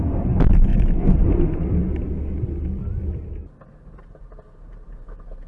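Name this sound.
wheel impact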